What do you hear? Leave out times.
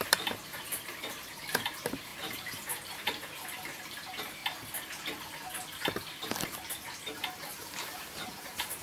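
Antique German HAC bracket clock movement ticking, with sharper irregular clicks and knocks mixed in over a light hiss.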